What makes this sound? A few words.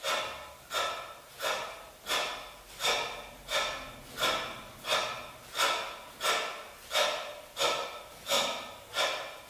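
breathing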